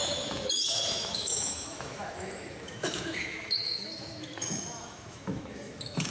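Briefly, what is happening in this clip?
Basketball bouncing on a hardwood gym floor, with players' voices and many short, high squeaks like sneakers on the court, echoing in a large gym.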